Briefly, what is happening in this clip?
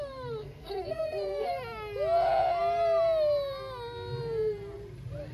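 Young children crying: long, high, wavering wails and sobs.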